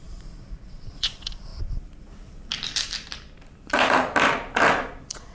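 A handful of small polyhedral letter dice being rattled and rolled onto a table. A few single clicks come first, then a dense clatter that peaks near the end.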